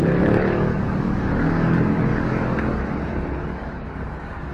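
A motor vehicle engine running, its pitch dropping in the first second, then fading away over the last few seconds.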